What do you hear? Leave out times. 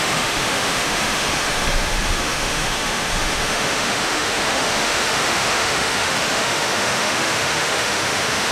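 Rushing mountain stream cascading over rocks: a steady, even roar of water.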